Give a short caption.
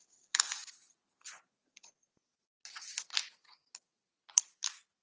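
Irregular short clicks and rustling noises over a video-call line, each cut off abruptly.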